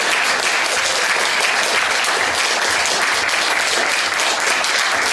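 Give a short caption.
A small group of people applauding, with steady, dense hand-clapping throughout.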